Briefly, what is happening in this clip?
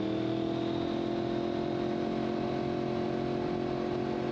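Yamaha R1M's crossplane inline-four engine running through an Akrapovic exhaust.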